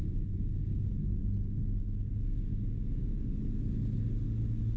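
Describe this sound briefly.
Steady low rumble of a Fiat car's engine and tyres heard from inside the cabin while it accelerates from about 40 to 60 km/h on a wet road.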